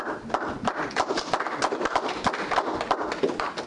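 Applause from a small group of people: many quick, irregular claps that begin just after the start and die away near the end.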